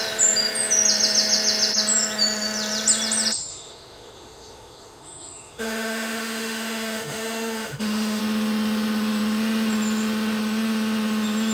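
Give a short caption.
Electric chopper motor of a hand blender running steadily as it grinds peanuts into peanut butter.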